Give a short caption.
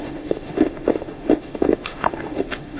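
Slate pieces being bitten off and chewed close to the microphone.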